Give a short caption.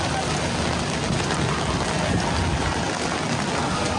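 Steady rain falling on a wet city street and pavement.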